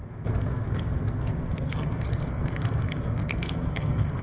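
A Shih Tzu chewing a slice of raw cucumber: crisp, wet crunching that starts about half a second in and stops just before the end.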